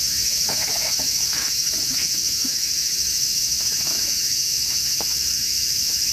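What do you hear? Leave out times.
A steady, high-pitched chorus of insects, with a few faint knocks and clinks of a glass bottle and mug being handled.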